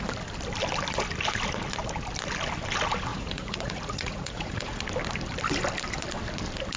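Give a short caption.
Wood campfire burning: irregular sharp crackles and pops from the burning logs over a steady low rush of flame.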